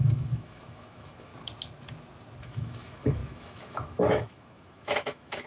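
Scattered computer mouse clicks and keyboard taps, with a few soft knocks among them, the loudest about three and a half seconds in.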